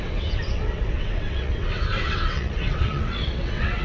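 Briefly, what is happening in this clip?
Wild birds calling.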